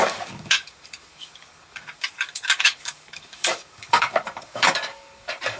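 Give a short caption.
Small metal screws and hard plastic kit parts clicking, clinking and rattling on a wooden tabletop as a plastic toy robot kit is put together with a small screwdriver.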